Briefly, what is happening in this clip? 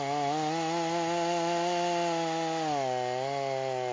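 Two-stroke chainsaw in a chainsaw mill, ripping lengthwise through a log under load.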